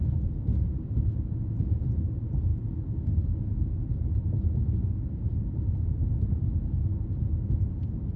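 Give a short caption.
Steady low rumble of a moving vehicle, even in level throughout.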